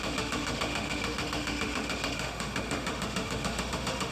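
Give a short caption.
Hydraulic breaker on a Volvo EC210D excavator hammering rock: a fast, even train of blows over the steady drone of the excavator's diesel engine.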